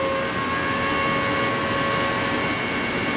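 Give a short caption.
Waste-oil-burning furnace running, its oil burner firing and its blower moving air with a steady rush.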